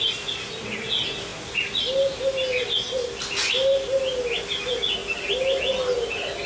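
Small birds chirping busily, with a pigeon cooing in a row of short, low, arched notes through the middle. A faint steady hum sits underneath, and there is one sharp click a little before the middle.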